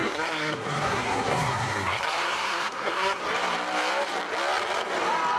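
Monster truck's supercharged V8 revving hard, its pitch sweeping up and down repeatedly as the throttle is worked.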